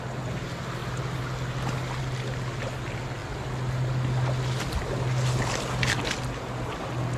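Steady rush of flowing creek water over a steady low hum, with a few brief crackling sounds about four and a half to five and a half seconds in.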